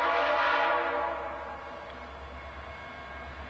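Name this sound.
train horn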